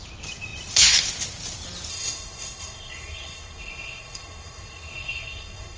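A single sharp, loud crack about a second in, then short bird chirps scattered over a faint outdoor background.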